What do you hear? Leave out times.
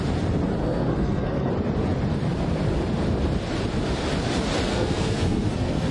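Storm waves breaking and washing in a rough sea, with storm-force wind buffeting the microphone in a heavy low rumble.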